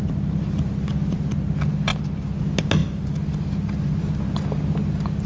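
Light clicks and taps of plywood model-kit parts being handled as small wooden pegs are fitted into the chassis frame, with a few sharp clicks, the loudest about two and a half seconds in, over a steady low hum.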